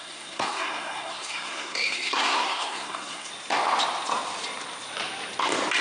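A tennis serve and rally on a hard court in a large indoor hall: the serve is struck about half a second in, then four more sharp racket-on-ball hits follow about every one and a half seconds, each echoing in the hall. A few short shoe squeaks come between the first shots.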